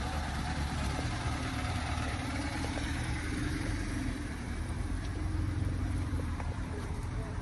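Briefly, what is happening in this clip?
A vehicle engine running nearby at a steady, low idle.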